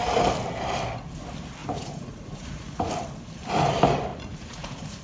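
Bare hands kneading and squishing raw ground beef and pork meatball mixture in a bowl: faint, soft wet squelches, a few irregular ones about a second apart.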